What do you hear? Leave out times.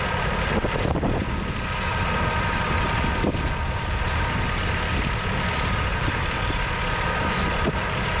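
Kubota B7001D's 0.8-litre three-cylinder diesel running steadily under load while pulling a single-furrow plough through the ground, with a steady high whine. A few brief knocks are heard along the way.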